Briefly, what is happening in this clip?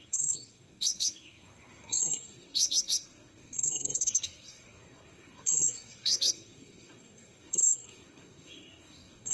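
Male kolibri ninja (Van Hasselt's sunbird) singing.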